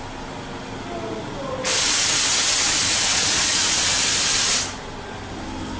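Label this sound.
air blast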